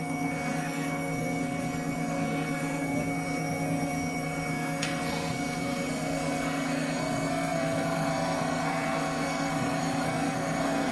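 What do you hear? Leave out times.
Haas OM-2A CNC vertical mill running with a steady machine whine made of several held tones.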